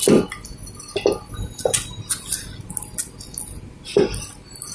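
Metal spoon clicking and scraping against a stainless steel bowl as raw beef, sliced cabbage and ground spices are stirred together, with a few separate taps spread through.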